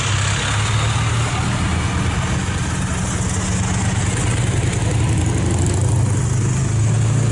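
A motor vehicle's engine running steadily close by, a continuous low hum.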